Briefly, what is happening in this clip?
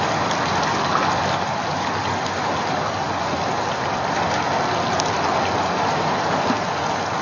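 A dense school of dying bunker (Atlantic menhaden) crowded at the water's surface, flipping and splashing in a steady patter like rain. The fish are starving for oxygen.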